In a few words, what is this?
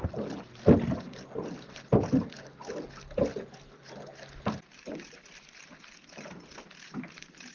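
water lapping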